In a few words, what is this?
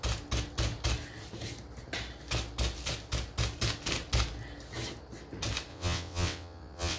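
bubble wrap dabbing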